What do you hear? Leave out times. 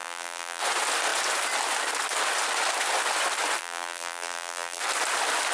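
Steady rain falling, an even hiss with scattered ticks of individual drops and a few louder single drops.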